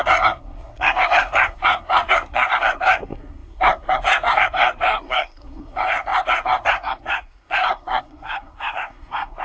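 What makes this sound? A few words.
dog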